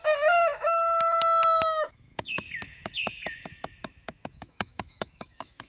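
A rooster crowing: a few short notes, then one long held note that cuts off about two seconds in. After it comes a fast, even ticking of about five ticks a second, with faint chirps.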